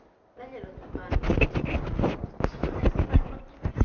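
Indistinct talking mixed with a quick run of sharp knocks and clattering, starting about half a second in.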